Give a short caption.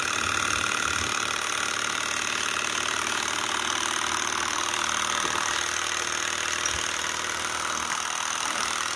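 Bohm HB14 twin Stirling engine running steadily, its flywheels, linkages and ball-bearing crankshaft making a continuous mechanical running noise.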